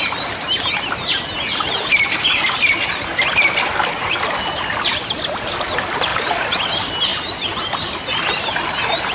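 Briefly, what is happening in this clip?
Many small birds chirping and twittering at once, a dense chorus of short, quick calls over a faint steady hiss.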